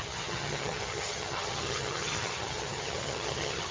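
Water jet from a hand-held hose spray nozzle hitting an alloy car wheel, rinsing off wheel cleaner: a steady hiss that cuts off suddenly just before the end.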